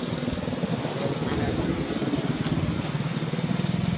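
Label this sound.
vehicle engine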